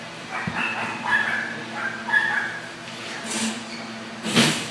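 A puppy whining with a run of short, high-pitched yips, then one louder, sharper cry near the end.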